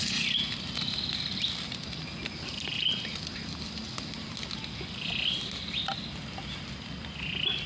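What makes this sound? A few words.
birds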